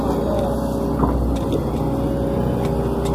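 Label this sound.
excavator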